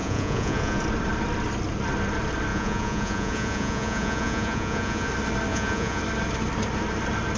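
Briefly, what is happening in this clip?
Valtra A93 tractor's four-cylinder diesel running steadily under load, driving an Agrimaster KP 2600 flail mower that is cutting grass. A constant rumble with a few steady whining tones.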